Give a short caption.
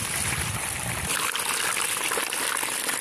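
Water running from a stream into a red plastic basin, splashing in it.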